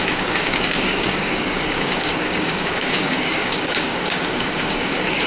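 A small packet crinkling and tapping as powder is shaken out of it over cut raw potato sticks in a steel bowl: scattered light ticks and rustles over a steady faint hiss.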